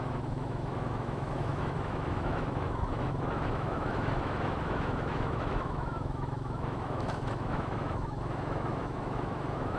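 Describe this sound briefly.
Honda Astrea Star underbone motorcycle's small four-stroke single-cylinder engine running steadily at cruising speed, heard from on the bike itself.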